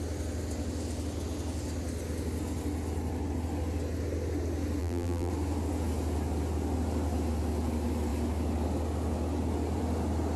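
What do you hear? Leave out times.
Mahindra Yuvo 275 DI tractor's diesel engine running steadily, driving a Surjeet paddy thresher whose drum and fans add a constant mechanical din.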